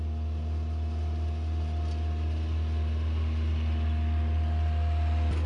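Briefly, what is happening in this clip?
Toro Reelmaster 6500-D fairway reel mower running, its diesel engine droning steadily as it drives across turf with the reel cutting units mowing.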